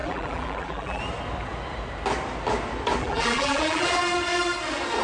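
Marching band: stadium crowd noise, then three sharp percussion hits a little over two seconds in, followed by the brass section holding a loud chord for about two seconds that swells and dies away, and another hit near the end.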